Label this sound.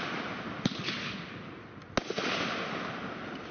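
firework cake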